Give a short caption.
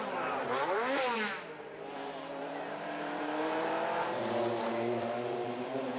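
Group C sports-prototype race cars accelerating out of a corner one after another, several engines heard at once. Their engine notes rise and fall as they pass.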